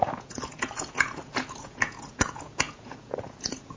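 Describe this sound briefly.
Close-miked eating sounds of a person eating saucy tteokbokki.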